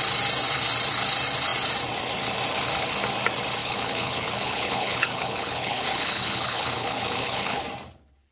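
Benchtop disc sander switched on, running steadily as a wooden dowel is held against the spinning sanding disc to sand and square up its end, then switched off about eight seconds in and winding down.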